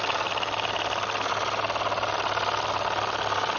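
Small toy stationary steam engine running steadily, its cylinder chuffing rapidly as the flywheel spins. Two sharp clicks near the end, the second the loudest sound.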